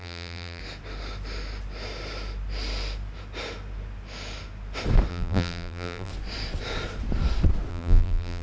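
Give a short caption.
A man gasping and breathing hard over a low, steady rumbling drone.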